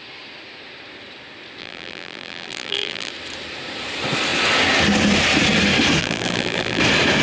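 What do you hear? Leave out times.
Freight train passing close at speed.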